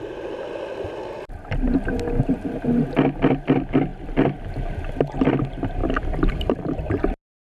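Underwater sound picked up through a camera held below the surface: a muffled rush of water with a steady hum. About one and a half seconds in it gets louder, with a deep rumble and irregular gurgling, knocking bubbles.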